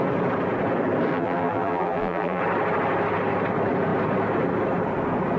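Battle din from a war film's soundtrack: a dense, steady wash of mixed combat noise, with no single shot or blast standing out. It cuts off abruptly near the end.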